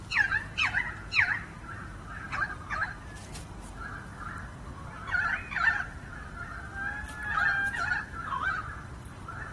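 A flock of Eurasian tree sparrows chirping as they feed, in short clusters of quick, sweeping chirps. The loudest bursts come about half a second in, around six seconds and around eight seconds.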